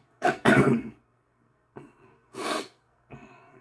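A man clearing his throat and coughing in a run of short bursts, the loudest about half a second to a second in. His throat is burning from eating chocolate Bhutlah superhot peppers.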